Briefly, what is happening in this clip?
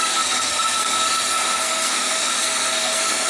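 Reliant 16-inch wood bandsaw with a 3/4-inch blade resawing a spalted maple board: a steady sawing noise over the constant hum of the running saw.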